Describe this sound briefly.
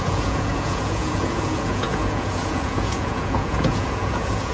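Curry masala sizzling steadily as it fries in oil in a pan, with a steady low hum underneath and a few faint clicks.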